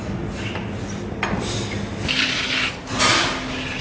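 Restaurant kitchen clatter over a steady low hum: a sharp click about one and a half seconds in, then two brief rattling, hissy bursts of metal and dish noise.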